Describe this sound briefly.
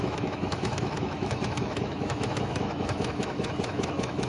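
Flat-bed die-cutting machine with a punching unit running.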